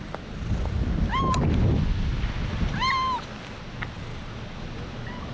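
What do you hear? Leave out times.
Tabby stray cat meowing.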